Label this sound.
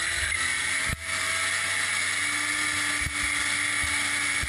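snowmobile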